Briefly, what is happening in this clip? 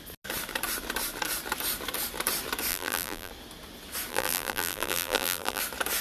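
Hand trigger spray bottle misting plants, pumped over and over in quick strokes, each pull a short spray hiss, with a few brief pauses between runs.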